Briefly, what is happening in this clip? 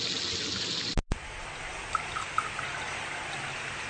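Water pouring from a plastic pitcher into a glass cup.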